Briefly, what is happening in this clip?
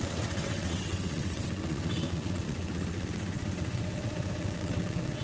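Auto-rickshaw engine running steadily, heard from inside the open passenger cabin while riding through town traffic, a constant low drone.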